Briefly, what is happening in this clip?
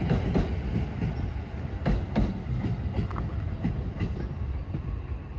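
JR Utsunomiya Line electric commuter train entering the station at low speed, its wheels clacking over the rail joints in a long run of sharp clicks over a steady rumble.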